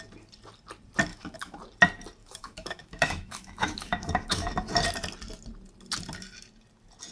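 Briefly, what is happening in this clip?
A person chewing food close to the microphone.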